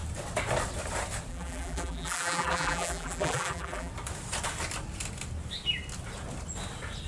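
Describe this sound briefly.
Dry waste wood veneer sheets being handled and cut on a hand-operated lever cutter.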